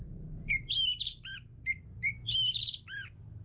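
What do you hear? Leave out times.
Orange-headed thrush singing.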